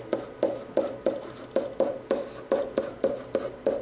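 A pen writing on a hard writing surface, a quick series of short taps and strokes about three a second as an equation is written out.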